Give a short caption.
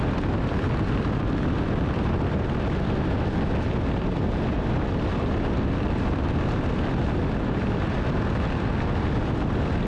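Steady rush of wind and road noise from a motorcycle cruising at highway speed, heard from the rider's own bike.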